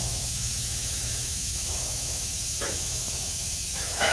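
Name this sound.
background hiss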